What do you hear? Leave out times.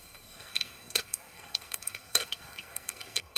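Panch phoron (five-spice seeds) frying in hot mustard oil in a kadai for a dal tempering, sizzling and crackling as it is stirred with a spatula.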